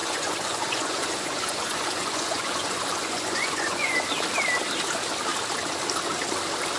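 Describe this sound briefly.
A stream running steadily with an even rush of flowing water, and a few faint, short bird chirps now and then.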